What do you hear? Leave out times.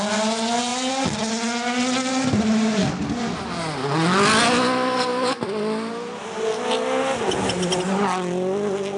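WRC Rally1 cars with turbocharged 1.6-litre four-cylinder hybrid engines, driving a tarmac stage one after another.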